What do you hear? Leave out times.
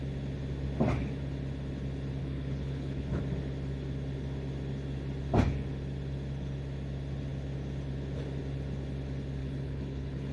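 Steady diesel engine hum from the idling delivery truck and its refrigeration unit.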